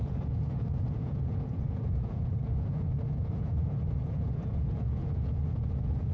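Steady low rumble of a moving vehicle heard from inside its cabin at road speed: engine and tyre noise with a faint steady hum. The sound cuts out completely for an instant near the end.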